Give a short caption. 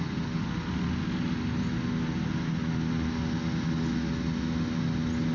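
Beechcraft King Air B200's twin turboprop engines running steadily at low power on the runway before the takeoff roll: an even drone with several constant humming tones, no rise in pitch or level.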